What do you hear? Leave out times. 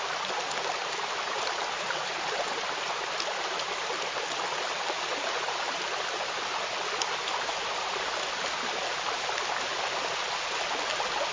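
Steady rain falling on open water, a dense even hiss of countless drops with fine ticks of single drops on top.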